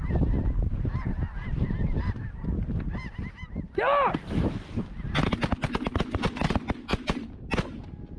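A flock of snow geese calling overhead, many overlapping honks, with one loud call about four seconds in. About five seconds in, several shotguns fire in a quick, ragged volley lasting two to three seconds, followed by a few more single shots.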